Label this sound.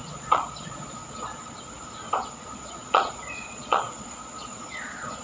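myna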